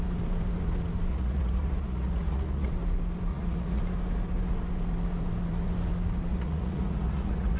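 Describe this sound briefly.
Bus engine running steadily under way, with tyre and road noise, heard from the driver's cab as an unbroken low drone with a steady hum.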